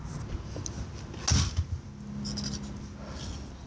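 Handling noise from the recording phone: one sharp knock about one and a half seconds in, then faint scattered clicks and rustles.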